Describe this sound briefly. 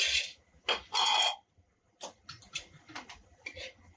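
Metal cutlery clattering and clinking against cookware: a few short clatters.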